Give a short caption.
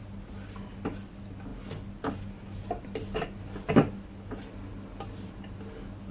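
Thermomix TM6 handled after chopping.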